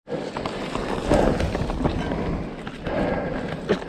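Mountain bike tyres rolling over dry leaves and dirt on a climbing forest singletrack, with scattered clicks and crackles of leaves and twigs under the wheels. The rider breathes hard on the climb, with two louder breaths.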